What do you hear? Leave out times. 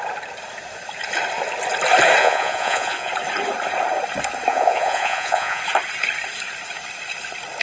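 Water sloshing and gurgling around a camera held underwater, muffled and uneven.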